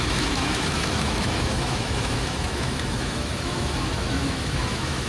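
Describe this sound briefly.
N-scale model freight train, an EF81 electric locomotive pulling tank wagons, running along the layout track: a steady rolling hiss of small wheels on rail with motor whir.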